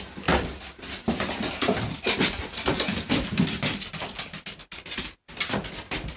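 Dog whimpering, over a run of short taps and scuffs on the hardwood floor.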